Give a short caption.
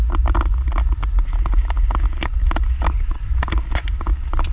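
Wind buffeting the microphone of a camera riding along on a moving road bicycle, with tyre noise on the tarmac path.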